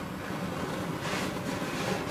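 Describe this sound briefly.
Rushing, churning noise from a water-filled hydrogen-generating reactor as its reaction gets under way and starts giving off gas.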